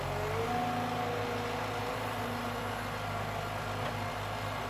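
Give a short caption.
Forestry harvester's diesel engine running steadily as the machine drives and works its crane, with a whine that wavers up and down in pitch over the engine hum.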